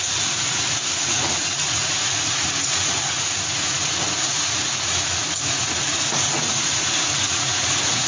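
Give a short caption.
Hot oil sizzling steadily in a metal wok as spices and a paste fry with dried red chillies, with a few light scrapes of a metal spatula.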